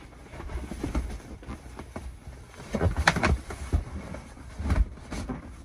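Upholstered seat cushions being handled and set back into place on a dinette bench: a few soft thumps and rubs, the loudest about three seconds in.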